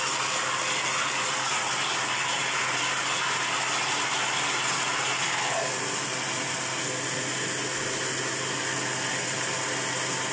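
Electric countertop blender running steadily, blending liquid baghrir batter: a constant motor hum under a rushing whir. The whir grows a little quieter and duller about six seconds in.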